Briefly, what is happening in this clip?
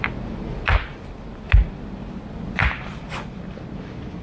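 Stones knocking against stones.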